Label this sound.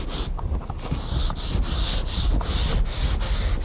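sanding block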